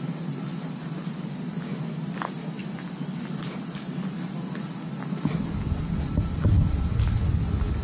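A steady, high-pitched chorus of insects with the light patter of footsteps on a paved path. About five and a half seconds in, a low rumble comes up, loudest a second later, then fades.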